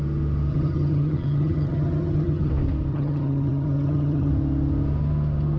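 Heavy equipment's diesel engine running steadily, a deep even drone with a higher tone that comes and goes.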